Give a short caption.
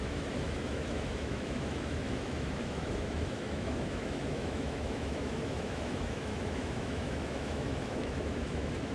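Steady rushing of a small stream's current pouring over a little cascade, close to the microphone.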